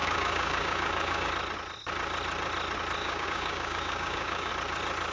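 Engine idling steadily, with a short break about one and a half seconds in.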